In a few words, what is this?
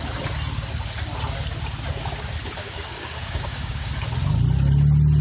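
car engine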